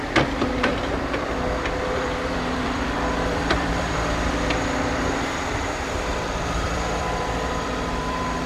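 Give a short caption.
Heavy construction machinery running with a steady drone and hum.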